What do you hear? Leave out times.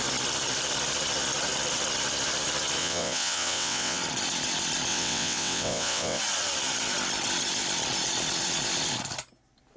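Husqvarna 350 two-stroke chainsaw pull-started: a few short bursts.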